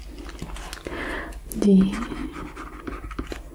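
A woman's soft voice speaking a single word about halfway through, with faint breaths and small clicks around it.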